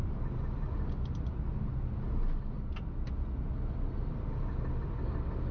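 Long-haul truck's diesel engine and road noise, a steady low drone while it rolls slowly in traffic. A few light ticks come about half a second in and again around two and a half seconds in.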